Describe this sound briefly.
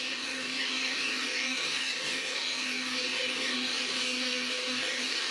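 Countertop blender running at a steady speed, blending a smoothie: a loud, even motor hum at one fixed pitch under the whir of the blades.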